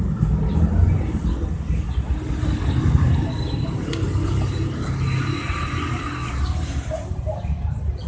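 Hyundai Starex turbodiesel engine running with a steady low rumble and a faint hiss of air at the turbocharger. The owner blames the low power and weak boost on a turbo whose inner bearing is worn and leaking oil.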